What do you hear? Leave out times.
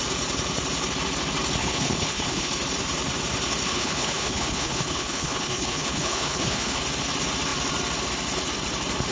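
Homemade bandsaw mill running steadily while its blade rips a long acacia board lengthwise.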